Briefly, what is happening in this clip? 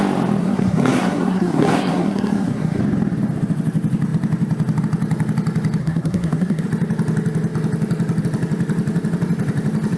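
2014 Honda Grom's 125cc single-cylinder four-stroke engine idling steadily through an aftermarket MNNTHBX exhaust.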